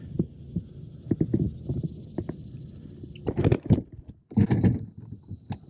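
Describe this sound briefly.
Irregular dull knocks and thumps of handling aboard a plastic kayak.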